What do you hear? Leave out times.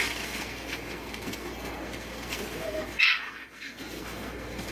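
American Bully puppies giving soft whimpering calls now and then, with newspaper rustling under their paws.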